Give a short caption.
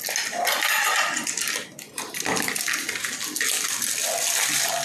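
Crinkling of a paper food wrapper being opened and crispy fried chicken being torn apart by hand.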